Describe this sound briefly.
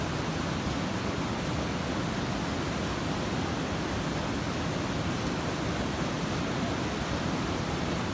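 Creek waterfall cascading over boulders: a steady, loud rush of churning whitewater with no change in level.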